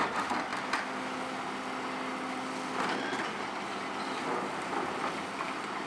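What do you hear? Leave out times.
Volvo EC 700B HR demolition excavator running under load while its MBI CR 80R hydraulic concrete shear crushes hard, heavily steel-reinforced concrete. Repeated cracks and crunches of breaking concrete sound over the machine's steady running and a humming note that comes and goes.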